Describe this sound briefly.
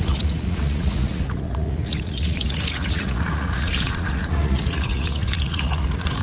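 A stream of water pouring and splashing onto a plastic toy car and the wet ground, rinsing off caked mud. The sound is steady, shifting in character a few times.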